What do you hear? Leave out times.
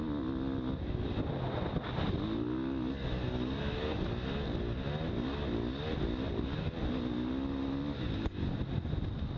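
Motocross dirt bike engine revving hard.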